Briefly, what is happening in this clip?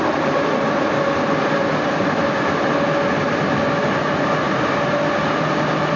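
Moscow metro train running at speed, heard from inside the car.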